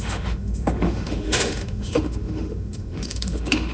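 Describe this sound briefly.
Small clicks and rustles of insulated low-voltage wires and plastic crimp connectors being handled and twisted together by hand, scattered irregularly over a low steady hum.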